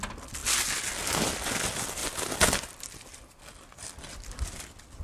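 Crinkling and rustling of plastic being handled, with a short sharp click about two seconds in.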